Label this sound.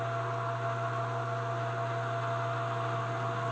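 lathe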